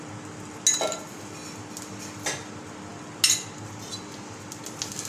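Metal spoon clinking and scraping against a tawa pan as oil is spread over a paratha, three short knocks over a steady low hum.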